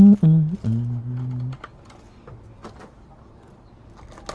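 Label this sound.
card handling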